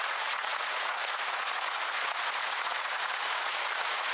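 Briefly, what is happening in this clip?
Heavy rain falling, a dense, steady crackling hiss of countless drops.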